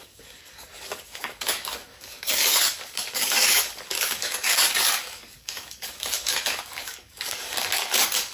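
Brown kraft paper wrapping crinkling and rustling in irregular bursts as it is pulled away from around a plant pot.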